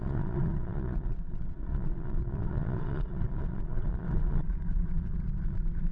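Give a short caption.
Engines of off-road 4x4s working through deep mud, the engine note rising and falling, with scattered knocks.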